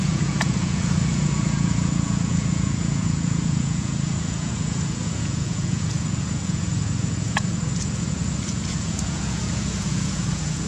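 Steady low drone of a motor engine running, with a couple of short clicks over it.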